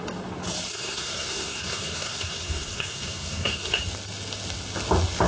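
Chopped onion sizzling in hot olive oil in a stainless steel pot, the steady sizzle starting under a second in as the onion goes in. A few light knocks of the spoon against the pot as it is stirred, two duller ones near the end.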